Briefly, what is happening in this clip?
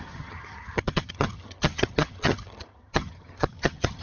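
A big flock of snow geese calling overhead in a dense, steady clamour.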